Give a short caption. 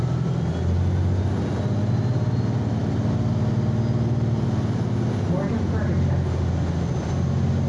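Cabin noise inside a Gillig BRT hybrid-electric transit bus under way: steady drivetrain and road noise. It grows louder past the midpoint as the bus picks up speed, with a faint whine rising in pitch.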